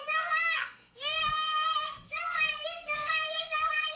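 A young girl singing in high, drawn-out notes, with a brief break about a second in.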